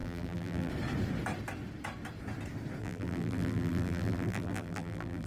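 A steel ladle clinking and scraping against a metal frying pan and serving dish as chicken curry is scooped and poured out. There are sharp clinks about one and a half seconds in and again about four and a half seconds in, over a steady low rumbling noise.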